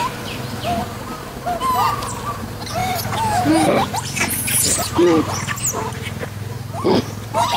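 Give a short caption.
Scattered short animal calls, chirps and squeaks, some sliding up or down in pitch.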